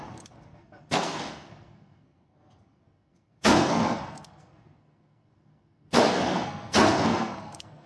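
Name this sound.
revolver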